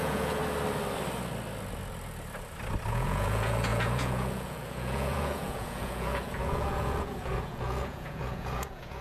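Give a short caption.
JCB 3DX backhoe loader's diesel engine working under load as the front bucket pushes and levels soil.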